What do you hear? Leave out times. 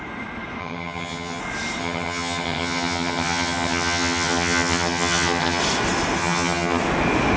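Freight train of open box wagons approaching and rolling past.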